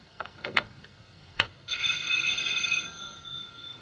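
Telephone switchboard in use: a few sharp clicks, then a telephone bell ringing for about a second that dies away.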